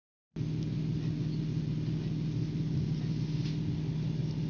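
A steady low hum, broken by a brief total silence right at the start.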